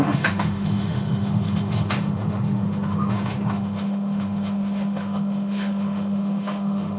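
Paper crinkling and tapping as a sheet of origami paper is handled and creased by hand, with a few sharper clicks about half a second and one and a half seconds in, over a steady low hum.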